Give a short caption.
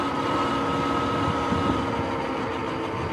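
Sur-Ron X electric dirt bike's motor and drivetrain whining under way, a cluster of steady tones whose pitch follows road speed.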